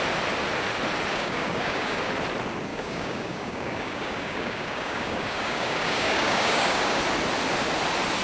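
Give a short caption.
Airflow rushing over the microphone of a HawKeye Firefly Q6 action camera riding on an unpowered radio-controlled slope glider in flight.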